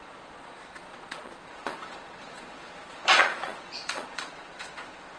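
Small screwdriver prying at the glued plastic housing of a Nikon SB900 speedlight: scattered light clicks and scrapes, with a short louder burst of scraping about halfway through, followed by a quick run of clicks.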